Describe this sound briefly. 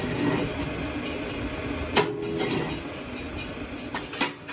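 Factory machinery running with a steady hum, broken by sharp metallic clanks of steel wheel rims knocked against and set down on the machines.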